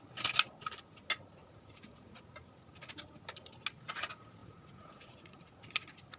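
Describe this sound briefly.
Light hand work with kitchen utensils.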